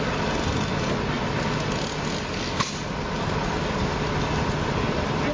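A fire-service water tanker's diesel engine running steadily at idle, with a single sharp click about halfway through.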